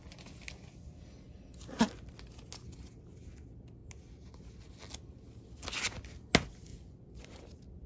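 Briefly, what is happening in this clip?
Vinyl LP records in plastic outer sleeves being flipped through in a bin: irregular crinkling of the plastic and sharp clicks as the jackets fall against one another.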